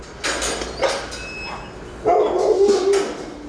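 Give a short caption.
Kennel dogs barking and whining in loud bursts at feeding time, eager for their food, with a few sharp knocks between the barks.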